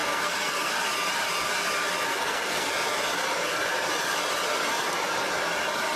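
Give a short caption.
Handheld hair dryer blowing steadily: a continuous airy rush with a thin, steady whine.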